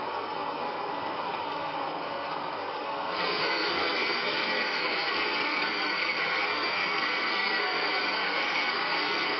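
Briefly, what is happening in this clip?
CNC lathe turning a metal workpiece: steady machine running with several steady tones and faint ticks of the cut.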